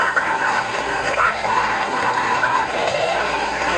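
Large crowd of rally supporters cheering and shouting, many voices at once, steady and loud.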